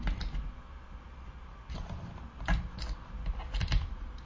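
A few faint, irregular clicks and taps of metal multimeter test probes being set on diode leads and solder joints on a circuit board, with the probe leads shifted between them.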